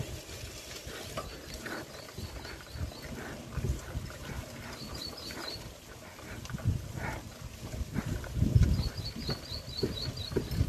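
Low thumps and rustling from walking with the camera along a tiled walkway, with a rapid high chirping that comes in two short bursts, about halfway through and near the end.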